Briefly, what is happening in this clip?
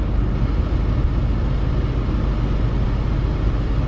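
Steady low rumble of a stationary vehicle idling, heard from inside the cab.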